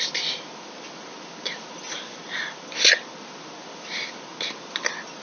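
Mostly quiet, with a few faint breathy, whisper-like sounds and two short sharp clicks, the louder about two and a half seconds in and a smaller one about two seconds later.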